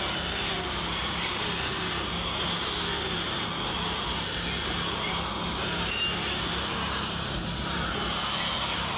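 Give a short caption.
A brood of parrot chicks making continuous raspy, buzzing begging calls together, over a steady low hum.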